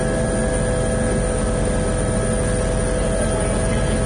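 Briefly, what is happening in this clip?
Helicopter turbine and rotor heard from inside the cabin: a loud, steady whine of several tones over a fast, even low chop.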